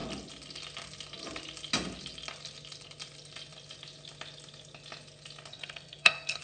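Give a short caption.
Chicken pieces sizzling and crackling in hot oil in a frying pan, with a spatula scraping and knocking against the pan several times as the pieces are lifted out.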